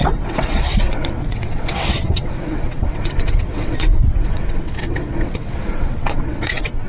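Via ferrata carabiners clinking against the steel safety cable and scuffing on the rock as a climber moves along it: scattered light metallic clicks, with one sharp click near the end.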